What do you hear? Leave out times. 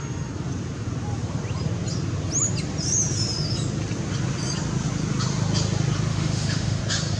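Outdoor ambience: a steady low rumble.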